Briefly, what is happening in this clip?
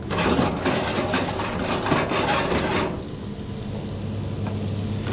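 Butter sizzling in a steel frying pan as it is browned.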